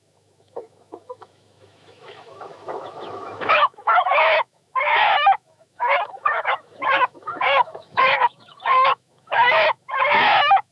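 A chicken squawking and clucking while being held, in a run of loud calls about half a second apart that starts about three and a half seconds in.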